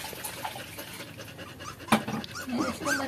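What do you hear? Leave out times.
Puppies whimpering faintly: a soft knock.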